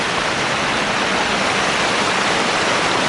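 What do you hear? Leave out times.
The Taurach, a snowy mountain stream, rushing over its rocky bed.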